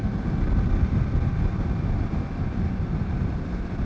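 Honda CB1000R inline-four motorcycle running steadily at road speed, heard under a heavy, fluttering wind rumble on a helmet-mounted microphone fitted with a foam wind muffler.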